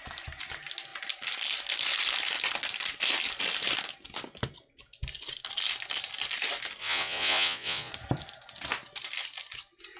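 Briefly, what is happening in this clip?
Foil trading-card pack wrapper crinkling as it is handled and torn open by hand.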